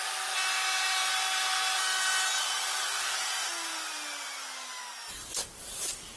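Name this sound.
router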